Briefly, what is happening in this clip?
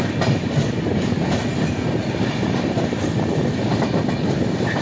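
Express passenger train running along the track, heard from an open coach door: a steady rumble of wheels on the rails.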